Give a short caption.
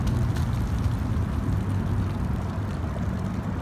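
Baking soda and vinegar reacting inside a five-gallon plastic water jug: a steady fizzing gurgle of foam, over a low outdoor rumble.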